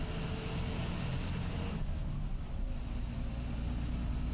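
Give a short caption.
Ashok Leyland diesel bus engine running under way, heard from inside the front of the cabin along with road noise.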